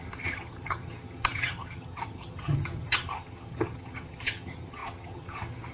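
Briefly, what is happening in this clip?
Chewing and biting on spicy dressed beef skin strips: wet mouth sounds with irregular sharp crunches.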